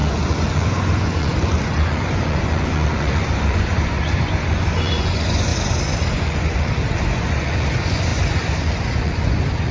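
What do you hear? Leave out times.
Steady road traffic noise: cars and motor vehicles running past in a continuous low rumble.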